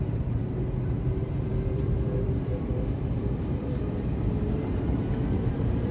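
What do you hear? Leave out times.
Cabin noise of an Airbus A321 taxiing.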